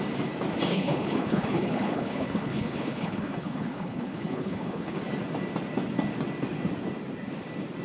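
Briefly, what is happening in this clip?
BNSF freight train's cars rolling past close by.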